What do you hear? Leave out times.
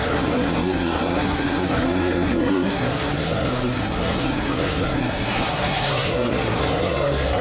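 Off-road motorcycle engine heard from a camera mounted on the bike, its note rising and falling continuously as the throttle works.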